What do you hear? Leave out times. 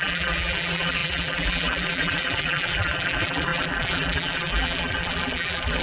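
Motorcycle engine heard from an on-board camera, its pitch rising and falling with the throttle and gear changes through a run of tight bends.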